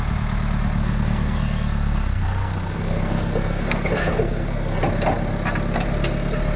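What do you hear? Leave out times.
Tractor engine running steadily as it drives, its pitch stepping up and down with the throttle.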